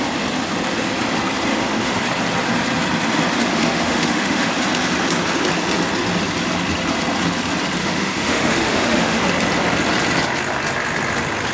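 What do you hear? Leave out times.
Vintage OO gauge model trains running on the layout: a steady, dense rattle of metal wheels on track with fine clicks, and the whirr of small electric motors.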